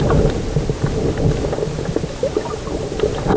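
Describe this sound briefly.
Muffled underwater sound picked up through an action camera's sealed waterproof housing: a low rumble of moving water that swells and fades, scattered with many irregular sharp clicks and crackles.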